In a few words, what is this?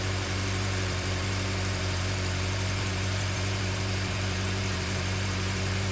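car engine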